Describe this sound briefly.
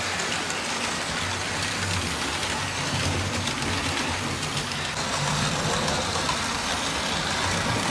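Model trains running on a model railway layout: a steady rolling noise of wheels on track and small motors.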